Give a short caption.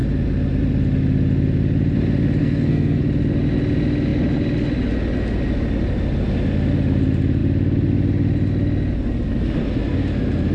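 Triumph Scrambler 900's parallel-twin engine running at a steady cruise, mixed with wind and road rush.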